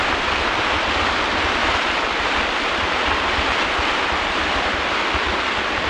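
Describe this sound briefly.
Fireworks firing from a row of ground-level positions as a continuous barrage.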